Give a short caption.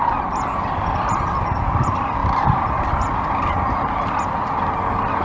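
Massed chorus of sandhill cranes calling, thousands of voices blending into one steady din with scattered higher calls on top.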